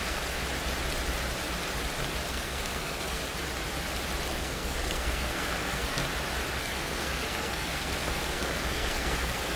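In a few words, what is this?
rain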